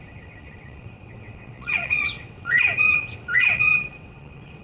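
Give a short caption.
Young northern bobwhite quail, about eight weeks old, making their first calls: short sharp chirping calls rather than the full adult bob-white whistle.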